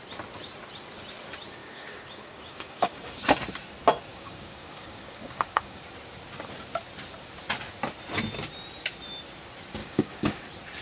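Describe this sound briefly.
Insects droning steadily at a high pitch.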